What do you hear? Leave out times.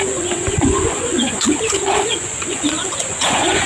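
A dove cooing in a low, wavering voice, with small clicks and mouth sounds of eating by hand, over a steady high-pitched hum.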